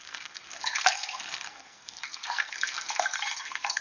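Water of a dye bath splashing and dripping as a wet shirt is dipped into a plastic tub and lifted back out, in uneven bursts with the biggest splash about a second in and more through the second half.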